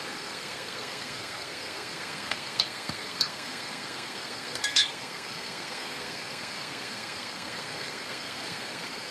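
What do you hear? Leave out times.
Steel knife blade striking wire laid on a claw hammer's head used as an anvil, shaping wire into a fishhook: clusters of sharp, ringing metallic clinks.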